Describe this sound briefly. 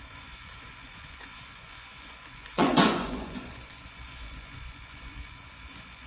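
Dualit two-slice toaster's heating elements crackling with faint irregular ticks and clicks as they heat up, which is normal for these toasters.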